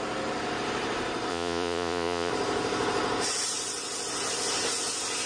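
A machine running steadily with a droning, many-toned hum. About three and a half seconds in, a loud spraying hiss starts and carries on over it.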